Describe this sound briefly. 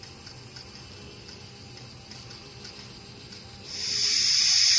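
Sound decoder of an N scale Norfolk & Western 611 steam locomotive model playing through its small onboard speaker.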